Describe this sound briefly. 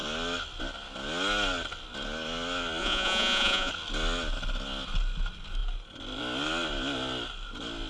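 Enduro motorcycle engine revving up and down again and again as the bike is ridden through loose, rutted sand, heard from an onboard camera with wind rumble and knocks from the bumps.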